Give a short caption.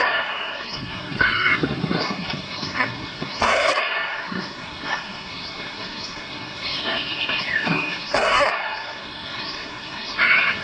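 Barking deer (muntjac) calls.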